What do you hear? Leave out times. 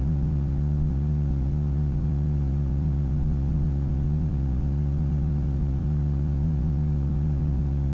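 Steady electrical hum with several fixed overtones, unchanging throughout: noise on an otherwise silent 8mm film transfer.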